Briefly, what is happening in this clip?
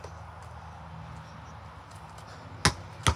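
Basketball bouncing on a concrete driveway.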